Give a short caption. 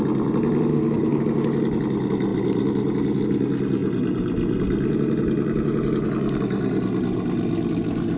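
Simulated engine sound from a Sense Dual ESS sound kit, played through an RC crawler's onboard speaker, running steadily at low revs. Its pitch sags and rises slightly as the truck is driven.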